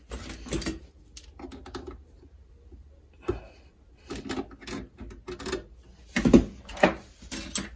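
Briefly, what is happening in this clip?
Small clicks, knocks and rustles of hands handling copper tubing and wiring at a refrigerator compressor.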